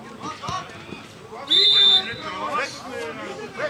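A referee's whistle gives one short, steady blast of about half a second, a little under two seconds in. It sounds over faint shouts from players and onlookers.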